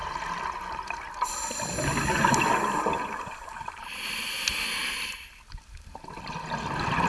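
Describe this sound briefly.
Scuba regulator breathing underwater.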